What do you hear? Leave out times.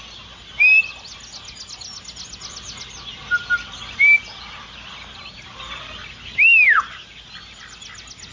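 Ducklings peeping: a string of short, loud, high whistled peeps, some sliding up and some sliding down, over a steady low rushing noise.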